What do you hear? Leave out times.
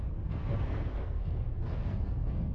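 Skis scraping and chattering over snow on a steep mogul run, with wind buffeting the camera microphone as a heavy rumble.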